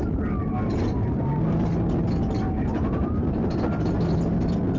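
A siren wails in slow falls and rises over the loud, steady rumble of the chase vehicle driving hard across a rough plowed field.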